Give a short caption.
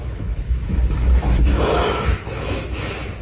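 A man breathing hard and forcefully in short bursts under the effort of barbell squats.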